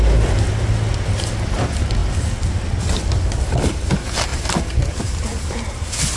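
Footsteps on pavement, then the sharp click of a minivan's exterior door handle and latch about three and a half seconds in as the driver's door is opened, followed by more knocks and rustling. A low rumble sits underneath, heaviest at the very start.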